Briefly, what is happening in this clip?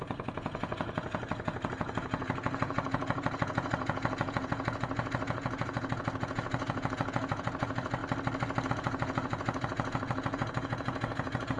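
Homemade candle-heated tin-can Stirling engine running with a rapid, even mechanical clatter.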